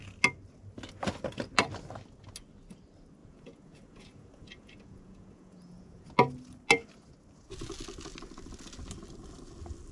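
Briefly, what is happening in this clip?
Cookware and utensils being handled: scattered clinks and knocks, with a few short scraping sounds.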